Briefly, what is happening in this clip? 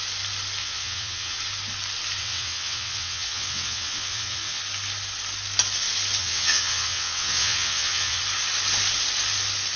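Tamarind paste hitting hot oil with fried onions and spices in a kadhai.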